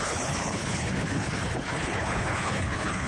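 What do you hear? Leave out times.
Volgabus-5270.G2 city bus with its Yuchai YC6L280N-52 natural-gas engine running as the bus pulls up close alongside to the stop, with wind noise on the microphone.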